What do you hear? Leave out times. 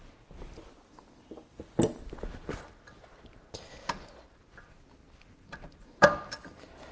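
Hand tools and metal parts clinking and knocking at a sterndrive's shift linkage as the shift cable is being disconnected: a handful of separate sharp clicks.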